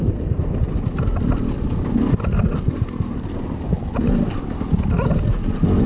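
Husqvarna TE300 two-stroke enduro motorcycle engine running at low revs, with several short throttle blips, as the bike is ridden slowly over rough, rocky trail.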